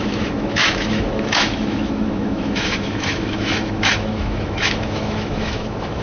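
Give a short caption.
Sharp, single cracks and slaps of a silent drill platoon's rifle drill: hands slapping M1 Garand rifles and rifle butts and heels striking the ground.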